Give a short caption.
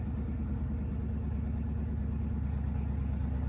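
Honda Fury's V-twin engine idling steadily through a Cobra aftermarket exhaust, a loud, even, lumpy pulse.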